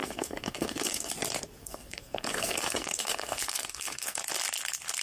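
Plastic Hot Wheels blind bag being torn open and crinkled by hand: irregular crackling, with a short lull about one and a half seconds in.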